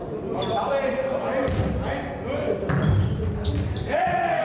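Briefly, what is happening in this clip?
A Faustball being struck and bouncing off the sports-hall floor in several sharp impacts, among players' shouts and calls, all echoing in a large hall.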